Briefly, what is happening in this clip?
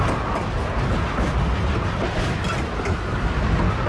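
Narrow-gauge train running along the track, its wheels rumbling and clattering on the rails.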